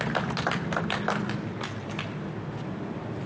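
Scattered applause from a small audience, separate hand claps that thin out and die away about one and a half seconds in, leaving a low steady background noise.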